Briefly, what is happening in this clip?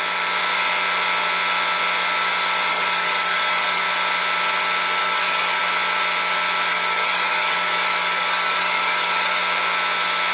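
Film projector running: a steady mechanical whir with several fixed tones that never change.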